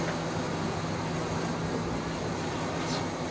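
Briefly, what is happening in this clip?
Diesel railcar running along a rural branch line: a steady engine drone under rail and running noise.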